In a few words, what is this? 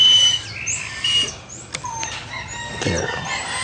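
rooster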